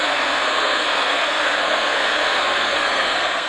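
Television static hiss: steady white noise that cuts in at once and fades out near the end.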